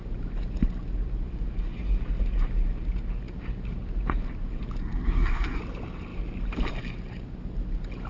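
Kayak paddling in a shallow spring run: soft paddle swishes and water sounds over a low steady rumble, with one sharp knock about three and a half seconds in.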